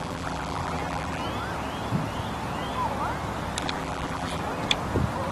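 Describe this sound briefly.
Birds chirping against a steady low rumble of outdoor background.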